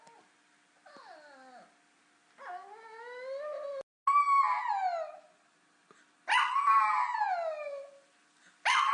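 Long-haired chihuahua puppy whining and howling in a temper tantrum: a string of calls, each falling in pitch, the first few soft whines that swell into loud howls about three and a half, six and eight and a half seconds in.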